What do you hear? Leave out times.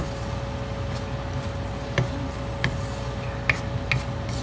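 Wooden spatula stirring diced pork lung in a stainless steel pan, knocking and scraping against the metal in sharp, scattered clicks. A steady faint hum runs underneath.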